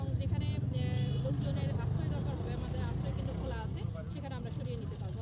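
A woman speaking over a loud, steady low rumble, which cuts off abruptly near the end.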